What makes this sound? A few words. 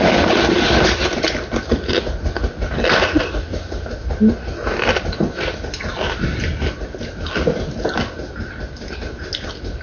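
chewing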